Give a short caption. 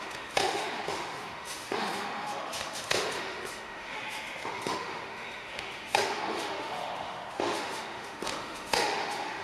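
Tennis ball struck back and forth in a rally on an indoor court.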